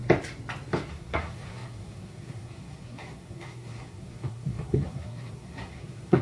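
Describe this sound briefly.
Light, scattered taps and knocks of a cardboard milk carton being handled on a kitchen counter while peanut butter is smeared onto the inside floor of the carton.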